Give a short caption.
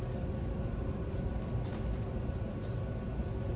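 Steady low rumble with a faint mechanical hum.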